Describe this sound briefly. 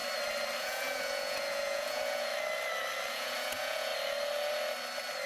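Small electric motor of a BMW R90S engine plastic model kit running, driving its pistons and painted transmission gears with a steady whine whose pitch wavers slightly. The builder suspects the paint makes the gears move less smoothly.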